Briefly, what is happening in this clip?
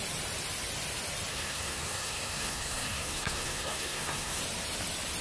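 Steady rush of water flowing along a concrete channel.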